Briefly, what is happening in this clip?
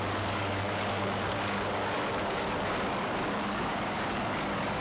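Military helicopters running at close range on a ship's flight deck.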